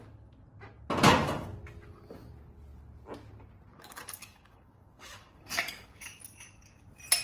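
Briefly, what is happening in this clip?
Metal tools and motorcycle fork parts being handled on a workbench: a string of separate knocks and clinks, some ringing briefly.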